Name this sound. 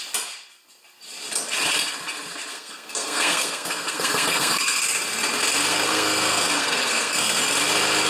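lawn mower engine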